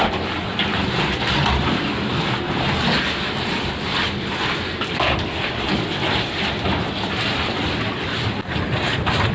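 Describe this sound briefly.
Wet cotton cloth rubbed by hand over fresh clay plaster, spreading a mud slurry over a mud wall and floor.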